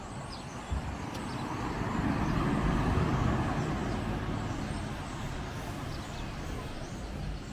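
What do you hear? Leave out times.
A vehicle passes on the street.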